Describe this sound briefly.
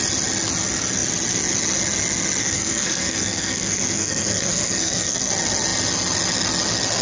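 Märklin 36240 model steam locomotive running slowly along the track: a steady whir and hiss from its motor, gearing and wheels on the rails, with a couple of faint clicks.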